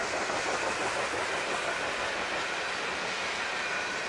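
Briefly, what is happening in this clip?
Loaded tank cars of a freight train rolling past: the steady noise of steel wheels on rail.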